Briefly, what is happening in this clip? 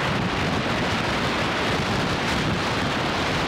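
Loud, steady rush of wind and road noise from a moving car, the wind buffeting the microphone.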